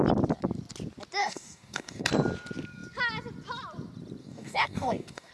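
A child's voice in short bursts of talk and vocal sounds, some of them high-pitched.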